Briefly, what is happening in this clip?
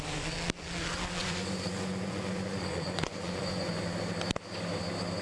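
Hexacopter's electric motors and propellers humming loudly in flight, a steady many-toned drone whose pitch steps down and up a few times as the throttle changes.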